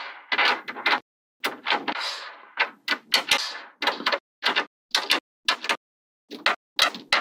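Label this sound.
magnetic balls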